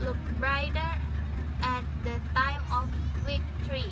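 A young woman speaking in short phrases that the recogniser did not catch, over a steady low rumble.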